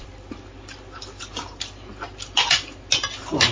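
Eating crispy fried chicken wings: soft mouth ticks, then a cluster of sharp crisp crunches and clicks in the second half.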